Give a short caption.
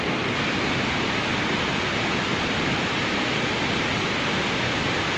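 Water rushing steadily through the Khandong Dam's open spillway gates, which have been opened to release water after heavy rain.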